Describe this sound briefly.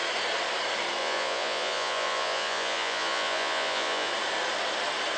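LL-302 robot vacuum cleaner running: the steady whirring hiss of its suction fan and brushes.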